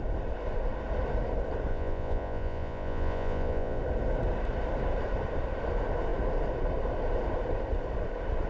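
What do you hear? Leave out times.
Car driving on city roads.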